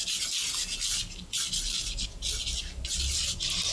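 Black pen nib scratching on watercolour paper in small looping strokes as curly hair is drawn: a faint, scratchy rasp repeated in short, irregular strokes.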